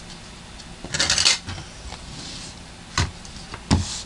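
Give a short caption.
Sharp clicks and knocks of a hinged stamping platform and rubber stamp being handled, with one short, louder scraping rustle.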